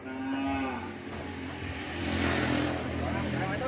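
Cow mooing, a shorter call near the start and a longer, louder one in the second half.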